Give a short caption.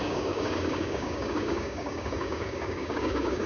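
Freight train cars rolling steadily past, with continuous wheel-on-rail noise and the clack of wheels over the track.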